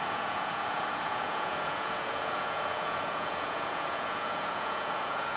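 Steady, even whoosh of a workshop ventilation fan, with a faint hum and no change in speed.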